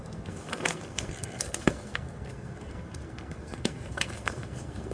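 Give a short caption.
Brown kraft paper and packing tape crinkling and tearing as they are cut with a box cutter and pulled open by hand, with scattered sharp crackles.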